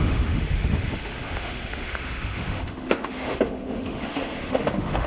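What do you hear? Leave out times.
Mountain bike ridden fast downhill on a dirt and gravel trail, heard through an action camera's microphone: a steady rush of wind on the mic and rumble of tyres and bike over the ground.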